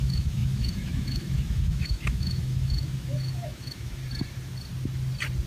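A cricket chirping steadily, one short high note about twice a second, over a low steady hum and rumble.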